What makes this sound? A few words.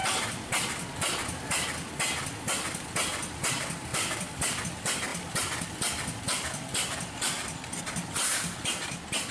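bell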